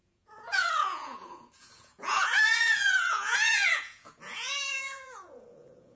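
Female cat's loud post-mating cry: three yowls, the middle one the longest and loudest, the last sliding down into a low held note. It is the scream a queen gives as mating ends and she turns on the tom.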